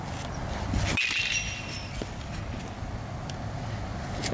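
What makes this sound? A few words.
baseball bat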